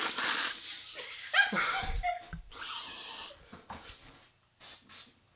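A man inhaling hard through his nose into his cupped hands, a long noisy sniff lasting about a second, then a burst of laughter around one and a half seconds in, a short hiss about two and a half seconds in, and a few short sniffs near the end.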